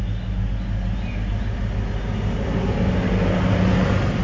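Steady low engine rumble of a motor vehicle, swelling a little about three seconds in.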